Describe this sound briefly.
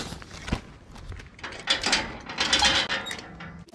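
Metal clinks and rattles in several short, irregular bursts: a scooter's cable lock being handled and a metal gate being unlatched and pushed open.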